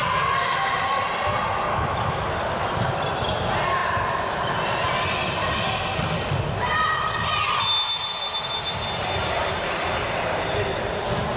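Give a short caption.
Volleyball rally in a large hall.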